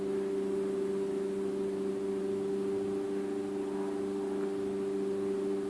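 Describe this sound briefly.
Steady low electrical hum made of a few fixed tones, with no change in pitch or level.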